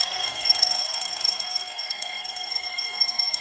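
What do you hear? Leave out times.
IKEA DEKAD twin-bell alarm clock ringing, its bells sounding loud and continuous with several steady high tones.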